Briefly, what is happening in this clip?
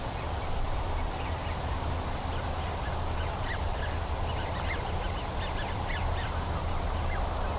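A distant flock of geese and ducks calling.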